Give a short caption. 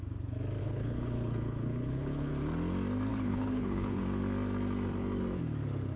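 Kawasaki four-wheeler's engine running under way, its pitch climbing and dropping again and again as the rider opens and eases the throttle.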